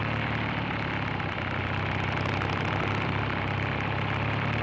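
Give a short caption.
Triumph Bonneville parallel-twin engine under way, heard from on the bike.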